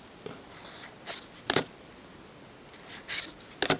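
Stiff collector's cards being taken one at a time off the top of a small hand-held stack and laid down on a table: a soft sliding rub followed by a light tap, twice, about two seconds apart.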